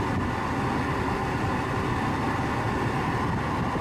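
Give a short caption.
Steady cabin noise inside a third-generation Acura TL, an even hum and hiss that holds unchanged throughout.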